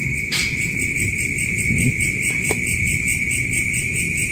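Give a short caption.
Night insects such as crickets trilling steadily.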